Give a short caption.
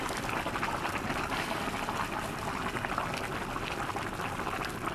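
Water in a plastic bucket boiling up hard as fire-heated quartzite cobbles go in.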